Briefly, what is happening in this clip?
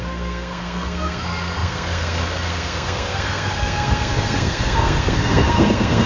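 Vision Marine E-Motion 180E electric outboard driving a pontoon boat: a whine that rises steadily in pitch as the boat accelerates, under a rush of water and wind that grows louder with speed.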